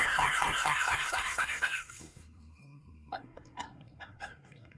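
A man laughing hysterically: a loud, rapid cackle for about two seconds, then quieter, high-pitched squeaky gasps of laughter, about four a second, as he runs out of breath.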